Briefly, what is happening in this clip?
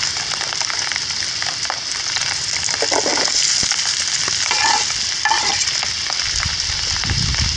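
Butter and chopped onions sizzling in a frying pan over a small wood stove: a steady frying hiss.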